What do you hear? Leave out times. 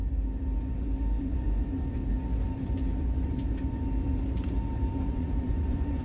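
Steady cabin noise inside an Airbus A320neo airliner: a low rumble with a constant engine hum, even in level throughout.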